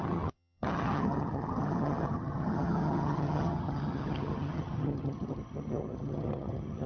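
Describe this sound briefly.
City street traffic.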